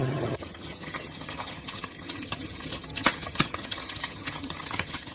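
Egg frying in a nonstick pan, sizzling steadily with frequent sharp crackling pops, starting about half a second in.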